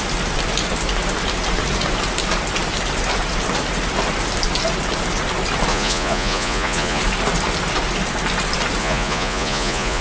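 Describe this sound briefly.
Steady rain falling at night, a constant hiss of rain with many small drops pattering and ticking on nearby surfaces.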